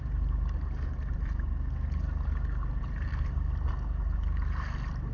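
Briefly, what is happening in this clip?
Seawater sloshing and gurgling around a snorkeler's action camera as it goes under the surface and back up, sounding muffled while underwater, over a steady low rumble.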